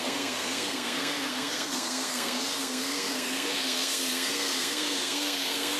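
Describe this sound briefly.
Diesel pulling tractor's engine running flat out under load as it drags the weight-transfer sled, a steady, slightly wavering drone with a loud high hiss.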